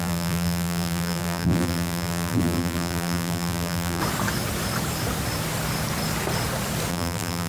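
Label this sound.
cricket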